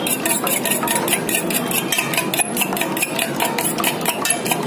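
A fork whisking a raw egg in a stainless steel bowl: a fast, even run of metallic clicks and taps as the fork beats against the bowl.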